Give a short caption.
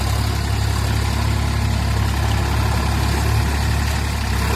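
Sonalika tractor's diesel engine running steadily under load while driving a Shaktiman rotavator through flooded paddy mud.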